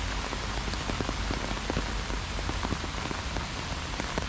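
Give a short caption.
Heavy rain falling steadily on an umbrella held overhead, a dense, even hiss made of countless small drop hits.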